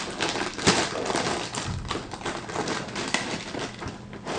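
Plastic inner bag of a cereal box crinkling and rustling as it is pulled open by hand, with a sharp louder crackle about a second in and a last burst of crinkling near the end.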